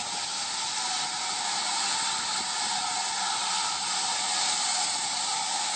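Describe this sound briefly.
GWR Manor-class steam locomotive hissing steam.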